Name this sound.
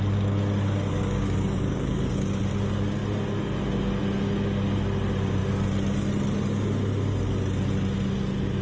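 lawn mower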